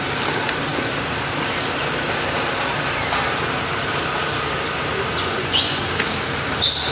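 Outdoor ambience of insects and birds: a steady background with short high chirps, and two louder high calls falling in pitch near the end.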